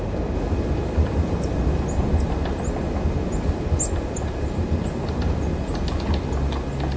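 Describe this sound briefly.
Small songbirds at a seed feeder.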